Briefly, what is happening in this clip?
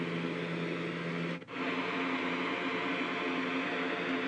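Avantek WN1B white noise machine's speaker playing steady recorded noise with a low hum.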